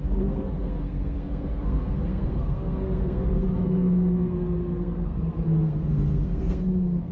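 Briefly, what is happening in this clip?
MAN 18.240 bus's six-cylinder diesel engine heard from inside the saloon while under way, its note gliding up and down several times as it accelerates. It grows louder.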